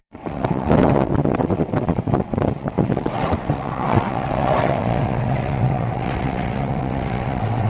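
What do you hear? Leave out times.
Steady road and engine noise heard from inside a moving vehicle's cab.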